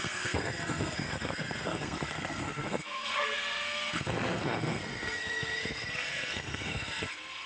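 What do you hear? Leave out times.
Electric angle grinder running with its disc against the metal edge of an old frying pan: the motor whine dips and rises in pitch as it is pressed in, with stretches of harsh grinding noise.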